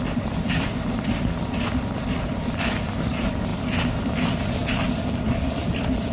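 Footsteps crunching at an even walking pace on a packed fine-gravel trail, about two steps a second, over a steady low rumble.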